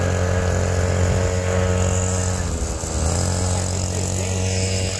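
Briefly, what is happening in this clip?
Gas-powered skateboard's small engine running at a steady high pitch under throttle.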